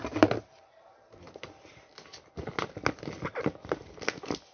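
Close-up handling noises on a cardboard box: a short flurry of taps and crinkles, a pause, then a longer run of quick clicking taps and crackles starting about halfway through.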